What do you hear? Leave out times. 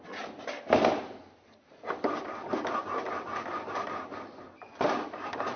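A freshly greased Ski-Doo Elan ski spindle being worked up into its housing by hand: metal scraping, rubbing and clunking.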